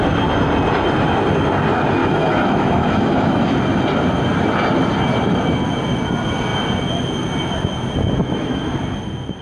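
Jet engines of an Airbus A319 climbing out after takeoff: a loud, steady rumble with high whining tones over it, slowly easing as the airliner draws away.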